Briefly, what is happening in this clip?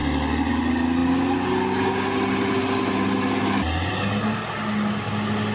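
Caterpillar D6R XL bulldozer's diesel engine running steadily as the machine pushes dirt.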